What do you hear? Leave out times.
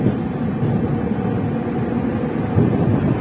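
Express passenger train running at speed, heard from an open coach door: a steady rumble of wheels on rail mixed with rushing air.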